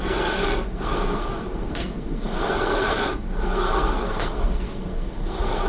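A man breathing softly and audibly close to the microphone, about five slow breaths, with three light clicks of fingertip taps on a phone's touchscreen.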